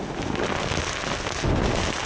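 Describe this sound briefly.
Hands squeezing and crumbling plain BSN gym chalk topped with Holi color powder.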